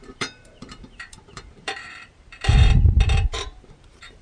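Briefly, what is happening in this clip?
Hand wrench clicking and clinking on the blade bolt under a Husqvarna garden tractor's mower deck, in scattered sharp ticks.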